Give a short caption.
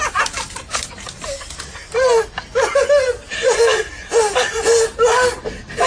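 People laughing in short repeated bursts.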